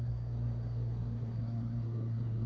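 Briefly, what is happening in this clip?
Cessna 182 Skylane's piston engine and propeller droning steadily in cruise, heard inside the cabin.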